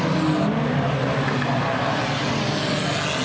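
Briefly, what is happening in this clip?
Engines of several pre-1970 classic banger racing cars revving hard together in a continuous loud, wavering din. The sound changes abruptly a few times.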